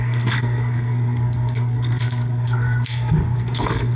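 A few sharp metal clicks and clinks of an aluminium rope wrench and carabiners being handled on a climbing rope, the loudest about three seconds in, over a steady low hum.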